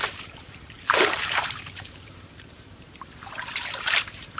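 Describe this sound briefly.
Water splashing and sloshing as a wet cast net is hauled up out of shallow pond water, with water trickling off the mesh. Several short splashes.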